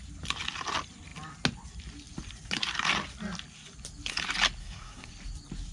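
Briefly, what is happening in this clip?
Metal spoon stirring and turning raw sliced beef in a plastic bowl: wet, squelching scrapes in irregular bursts, with a few sharp clicks of the spoon against the bowl.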